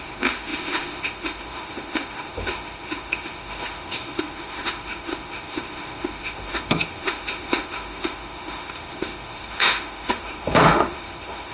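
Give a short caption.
Eating at the table.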